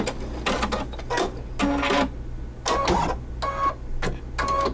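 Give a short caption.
Computerized embroidery machine stitching out a free-standing lace design, a steady low motor hum with irregular clicks from the needle and hoop movements.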